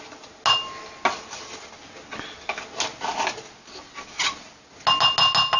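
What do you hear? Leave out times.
A wooden spatula and plastic yogurt cup knocking and scraping against a glass mixing bowl as the yogurt is scraped out.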